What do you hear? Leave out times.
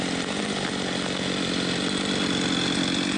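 A small engine running at a steady pitch, over the steady hiss of heavy rain.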